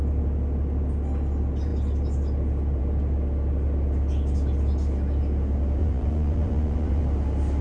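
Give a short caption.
City transit bus engine idling while stopped, a steady low rumble with occasional faint clicks.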